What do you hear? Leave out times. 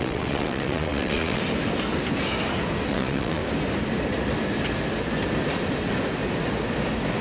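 Freight train cars, centerbeam lumber flatcars and gondolas, rolling steadily past close by: a continuous rumble with the wheels clicking over rail joints.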